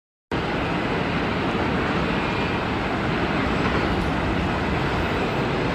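Steady jet noise of an Airbus A380 on final approach and touchdown. It cuts in abruptly about half a second in.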